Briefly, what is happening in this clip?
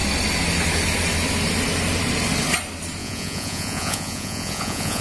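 Diesel engine of a heavily loaded cargo truck running steadily as it pulls past and drives off.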